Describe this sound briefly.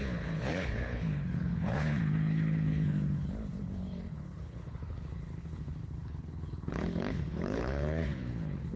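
Honda CRF250R motocross bike's four-stroke single-cylinder engine revving up and down as it is ridden around the track, several throttle surges rising and falling in pitch.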